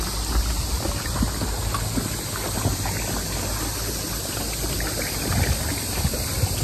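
Water splashing and lapping around a small boat on the sea, with wind rumbling on the microphone.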